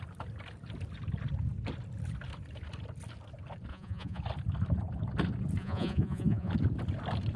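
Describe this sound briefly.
Water lapping and slapping against the hull of a small sailing dinghy under way, a constant patter of short splashes, with wind rumbling on the microphone.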